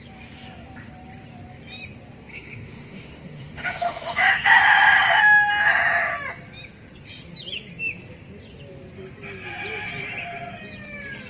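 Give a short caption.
Rose-ringed parakeet giving harsh squawking calls in three bouts.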